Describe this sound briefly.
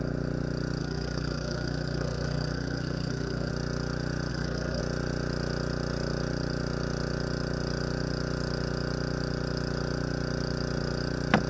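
A small engine idles steadily throughout.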